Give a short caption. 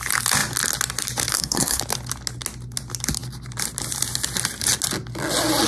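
Clear plastic packaging of a sticky-note pack crinkling and crackling in the hands.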